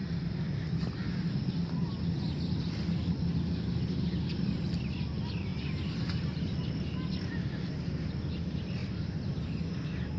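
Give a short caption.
Steady outdoor field ambience: an even low rumble under a thin, high, steady insect-like whine, with a few faint scattered chirps.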